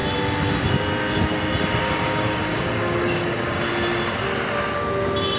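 A fire engine's engine running close by, with steady street traffic noise around it.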